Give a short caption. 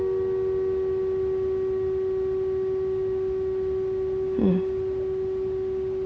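Humming top spinning and humming one steady tone with fainter overtones above it, fading slowly as the top slows down.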